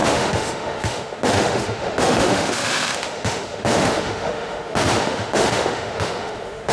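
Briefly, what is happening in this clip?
A consumer fireworks battery (cake) of 50 shots of 20 mm calibre firing in rapid succession.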